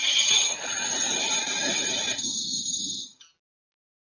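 A recorded bellbird call played from a phone's speaker into a video-call microphone. It comes through as a harsh hiss that loses its lower part about two and a half seconds in and cuts off after about three and a half seconds.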